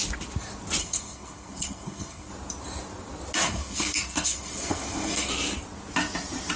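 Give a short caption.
A pen tip tapping and scraping on a plastic toy car, in irregular light clicks.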